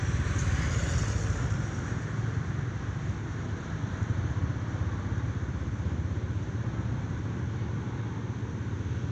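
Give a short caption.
Street traffic on a wet road.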